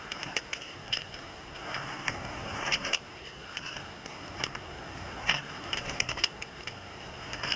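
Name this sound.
climbing gear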